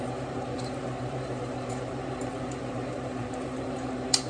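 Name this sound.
appliance hum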